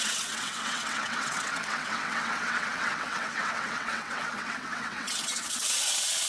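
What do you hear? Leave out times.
A large flock of domestic ducks quacking and clamouring, crowded around feed.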